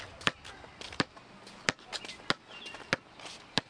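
Basketball being dribbled on a concrete sidewalk: six sharp bounces at a steady pace, about one and a half a second.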